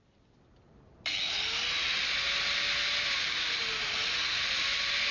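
Angle grinder switched on about a second in. Its motor whine climbs quickly to speed and then runs steady and loud, sagging briefly in pitch near the middle.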